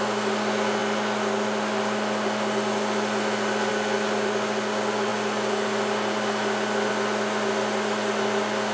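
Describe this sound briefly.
Electric motor of a table-saw tenon cutter running unloaded.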